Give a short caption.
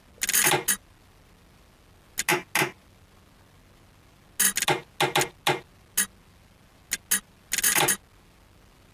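Relays of a lift control circuit clicking as they switch, in irregular groups of one to four sharp clicks with short pauses between.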